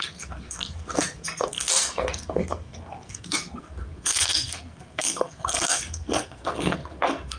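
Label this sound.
chewing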